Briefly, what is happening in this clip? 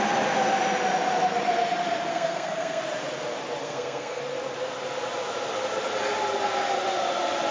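Rubber-tyred Sapporo Subway train running into a station, its tyre and running noise building up as it approaches.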